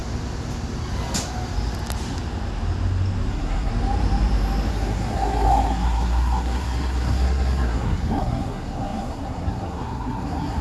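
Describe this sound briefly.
Optare Solo midibus heard from inside its cabin: the engine runs steadily while stationary.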